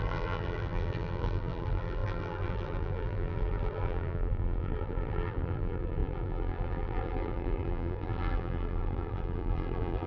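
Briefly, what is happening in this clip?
Military jet aircraft flying over.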